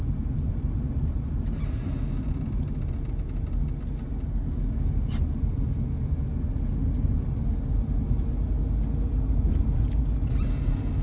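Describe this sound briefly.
A car driving, with a steady low rumble of road and engine noise and a faint steady hum.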